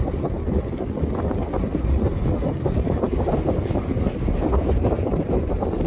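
Wind buffeting the microphone on the open deck of a moving car ferry, with a low rumble from the ferry underneath.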